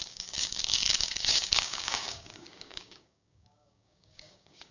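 Foil wrapper of a Topps NBL basketball card pack being torn open and crinkled in the hands, a dense crackling for about three seconds.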